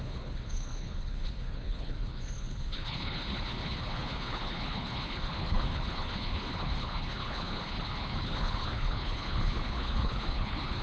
Sec., Jianguo S. Rd., Da'an Dist. - Small park
Small park, Traffic Sound, Far from the construction site